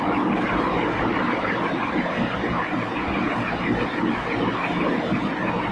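Steady background noise with no distinct events, a continuous even rush in the room or recording.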